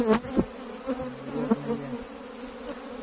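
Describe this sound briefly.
Honeybees buzzing in a dense, steady hum around an open hive, with single bees wavering in pitch as they fly close past. Frequent short clicks and knocks come from the wooden hive frames being handled and moved.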